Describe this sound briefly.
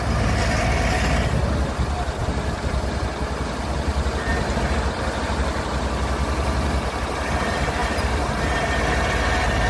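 Diesel engine of a Komatsu PC120 excavator working a clamshell grab, with a farm tractor's engine running alongside: a steady, heavy engine rumble.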